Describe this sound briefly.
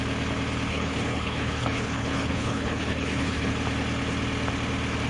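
Car engine idling steadily: a low, even hum.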